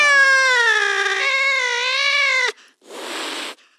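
A long, drawn-out meow-like call, its pitch falling and then wavering, cutting off sharply about two and a half seconds in. A short burst of hiss follows about three seconds in.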